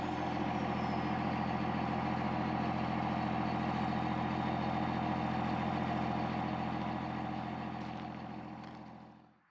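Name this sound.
diesel engine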